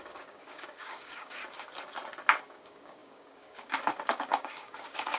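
A utensil stirring thick cake batter in a stainless steel bowl, giving faint scrapes and taps against the metal. There is one sharper click about two and a half seconds in and a quicker run of strokes near the end.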